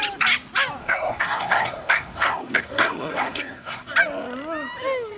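Gelada baboons calling: a quick string of short, varied calls, several a second, many gliding up and down in pitch, with a wavering call near the end.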